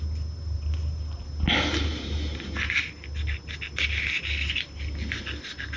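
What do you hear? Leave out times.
Hands handling cut ball python eggs and hatchlings close to the microphone.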